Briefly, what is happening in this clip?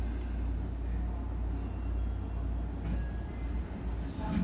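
Tokyu 8500 series subway train with Hitachi traction motors, heard from on board.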